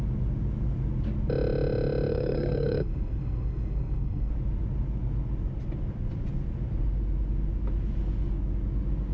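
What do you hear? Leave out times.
Mercedes-Benz truck's diesel engine and road noise as a steady low hum while driving.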